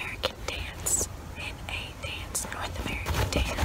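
Soft, close whispering, with fingers scratching and tapping a cloth baseball cap in short clicks.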